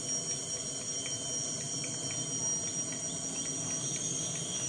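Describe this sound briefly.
Forest insects shrilling steadily on several high pitches.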